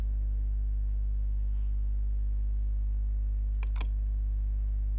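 Loud, steady low electrical hum with a few evenly spaced higher tones above it, of the kind a ground loop or interference puts into a recording. About three and a half seconds in, a computer mouse gives a quick double click.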